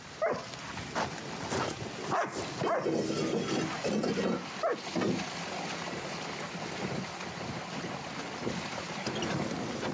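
A dog barking in a quick series of short barks, mixed with a few sharp clacks, over the first half; then only a steady rush of wind-like noise.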